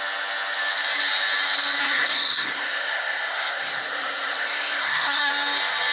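Proxxon rotary tool running steadily with a small grinding stone, grinding along the edges of a machined metal block. The grinding noise swells twice, about one and a half seconds in and again near the end.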